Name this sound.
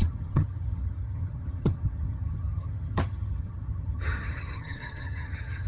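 knock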